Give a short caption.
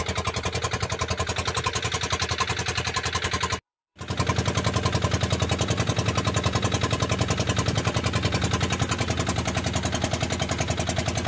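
Engine of a motorized outrigger boat (bangka) running steadily under way.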